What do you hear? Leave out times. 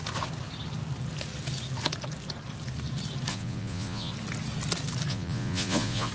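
Hands crushing and crumbling dry, crunchy earthen chunks in a steel bowl: a run of irregular crackles and crunches, with grit pattering onto the metal and a few sharper cracks, over a low steady hum.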